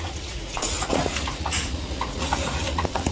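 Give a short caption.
Rice and green gram kanji bubbling in a steel pot on the stove: faint, irregular pops and clicks as it comes to the boil, over a low steady hum.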